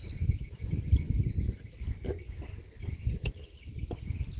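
Outdoor ambience: insects chirping steadily over a low, uneven rumble, with a single sharp click about three and a half seconds in.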